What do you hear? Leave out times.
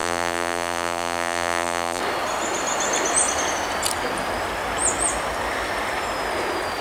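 Steady rumbling hiss of an approaching EMD GP35 diesel locomotive, still some way off, with birds chirping a few times over it.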